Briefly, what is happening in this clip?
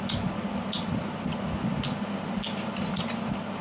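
Close-up eating sounds of a roasted chicken thigh being chewed and bitten.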